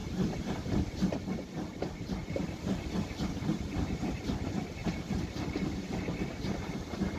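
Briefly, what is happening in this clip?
BR Standard Class 4 steam locomotive working a train at speed, its exhaust and the wheels on the rails giving a steady rhythmic beat.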